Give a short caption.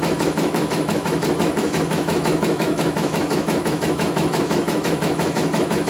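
CNY E900 portable computerized embroidery machine stitching a design, its needle running in a rapid, even rhythm of strokes over a steady motor hum.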